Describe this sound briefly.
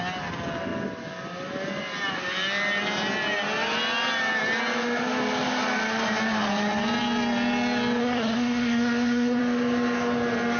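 Engines of six-wheeled racing ATVs running hard around a dirt track, their pitch wavering up and down as the drivers work the throttle.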